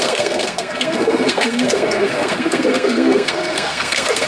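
Several domestic pigeons cooing at once, their wavering coos overlapping, with scattered light clicks and taps.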